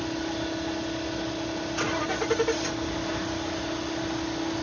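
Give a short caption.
A vehicle's engine is started.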